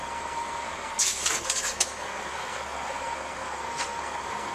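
A vehicle engine idling steadily nearby, with a faint steady whine. A quick run of sharp clicks and rattles comes about a second in, and a single click near the end.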